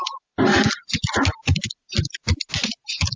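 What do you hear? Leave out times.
Typing on a computer keyboard.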